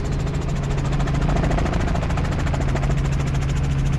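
Helicopter engine and rotor heard from inside the cabin: a loud, steady drone with a low hum and a rapid, even pulsing.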